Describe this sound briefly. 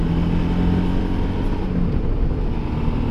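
Suzuki V-Strom DL650 XT's V-twin engine running on the move, its pitch rising and falling several times as the throttle opens and closes, over a heavy low wind rumble on the onboard microphone.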